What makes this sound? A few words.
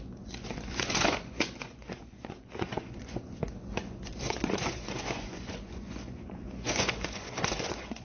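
packaging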